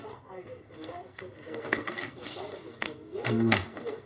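Indistinct talking in the room, with brief papery crackles as a sheet of the vacuum's paper instruction manual is handled and unfolded.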